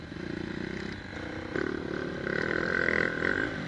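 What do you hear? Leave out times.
Off-road motorcycle engine running at low trail speed, the pitch rising and falling as the throttle opens and closes.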